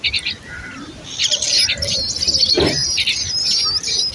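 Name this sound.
nestling birds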